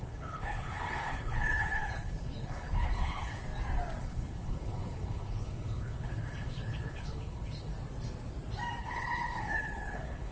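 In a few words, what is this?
rooster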